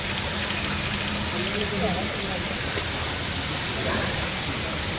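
Steady hiss of water, like rain or a stream, with faint voices now and then.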